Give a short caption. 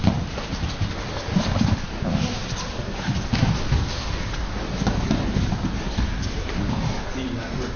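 Grapplers rolling on training mats: scattered thuds and knocks of bodies hitting the mat, with shuffling and indistinct voices in the background.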